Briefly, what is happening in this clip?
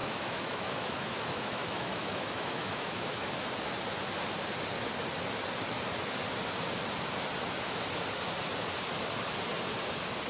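Waterfalls and a fast mountain stream in early-spring flow: a steady rush of falling water.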